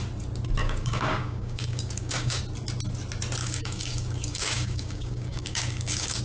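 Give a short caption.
Scissors cutting open blind-box toy packaging and small plastic containers being handled: irregular sharp clicks, rustles and knocks, with a few louder snaps.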